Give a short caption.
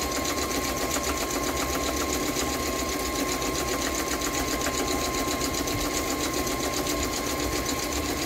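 Sewing machine stitching steadily at a fast even rate with a steady motor whine.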